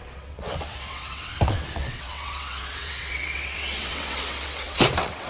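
RC monster truck speeding toward the ramp, its motor whine rising in pitch, with a thump about one and a half seconds in. About five seconds in there is a loud crash as the truck hits the rim of the trash can.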